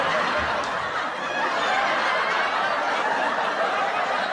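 Laugh track: a recorded crowd of people laughing together, dense and steady, dropped in after a joke's punchline.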